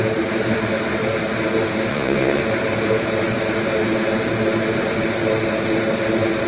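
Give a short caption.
Steady whir of workbench air equipment: a hot air rework station blowing on a chip while it is desoldered, with a fume extractor running.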